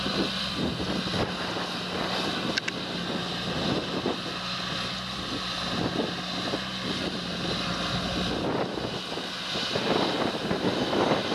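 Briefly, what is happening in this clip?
Fendt 936 Vario tractor's six-cylinder diesel engine running steadily with an even hum.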